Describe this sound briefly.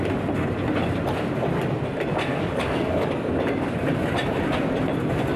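Autorack freight cars rolling past, steel wheels on rail making a steady rumble with frequent sharp clicks.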